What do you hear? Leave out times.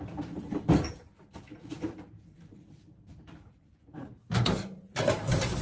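A few knocks and rustles of kitchen handling, a door or drawer among them.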